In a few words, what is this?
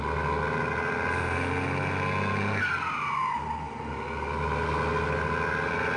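turbocharger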